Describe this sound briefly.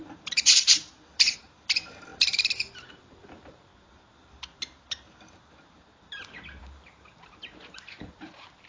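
Budgerigars chirping and chattering in bursts of sharp, high calls.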